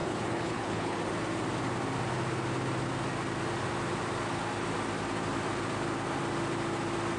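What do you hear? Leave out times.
Twin-turbo Ford 5.0 Coyote V8 making a wide-open-throttle pull on a chassis dyno.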